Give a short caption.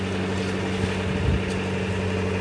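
Narrowboat's diesel engine running steadily.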